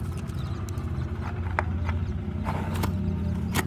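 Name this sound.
cardboard box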